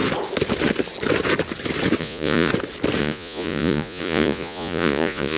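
Snowshoes crunching on packed snow at a steady walking pace, one crunch roughly every half second.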